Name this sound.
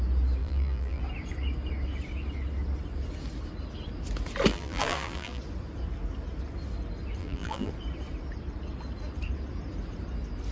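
fish splash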